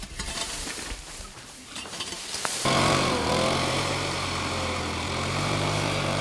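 Leafy branches sweeping and scraping through dry leaf litter, then from about three seconds in a backpack leaf blower's small engine running steadily with a slightly wavering whine.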